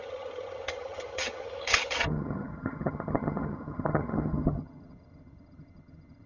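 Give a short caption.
Electric arc welding on steel rebar: a few sharp snaps over a steady hum.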